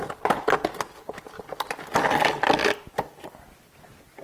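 A new saw chain being unpacked and handled: a run of light clicks and rattles from the links, with a denser burst of clicking and rustling about two seconds in.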